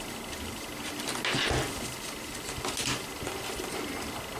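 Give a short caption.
Track of an mBot Ranger robot being stretched by hand over its drive wheels and seated.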